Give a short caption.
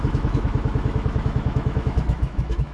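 Outrigger boat's engine running with a rapid, even throb.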